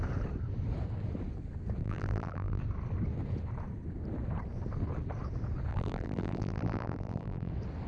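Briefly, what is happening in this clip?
Wind buffeting the camera microphone of a snowboarder riding downhill, a heavy low rumble, with the hiss of the board sliding through snow rising and falling as it turns.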